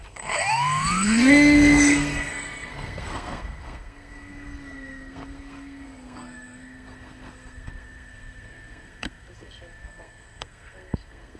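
Electric motor and tractor propeller of a small foam RC plane spinning up in a rising whine over about a second, then holding a steady hum that drops a little in pitch and slowly fades.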